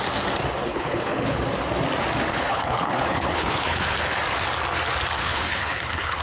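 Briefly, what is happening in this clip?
H0-scale model train running on the layout's track.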